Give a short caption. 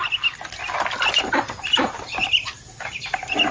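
Young ducks calling over and over.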